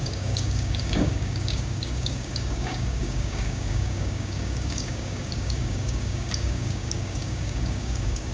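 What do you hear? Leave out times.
Sliced onions frying in hot oil in a large pot: a steady sizzle full of small pops and crackles.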